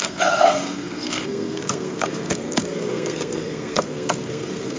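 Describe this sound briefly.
A metal utensil scraping raw chitala fish flesh off the skin on a wooden cutting board: short scraping strokes in separate bursts, with sharp clicks of metal striking the board.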